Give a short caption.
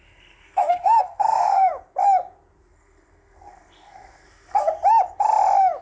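Spotted dove cooing.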